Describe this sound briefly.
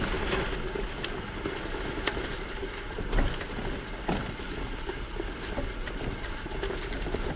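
Gravel bike's 650×47c WTB Byway tyres rolling over a rough unpaved trail: steady rolling noise, with frequent irregular knocks and rattles as the bike hits bumps.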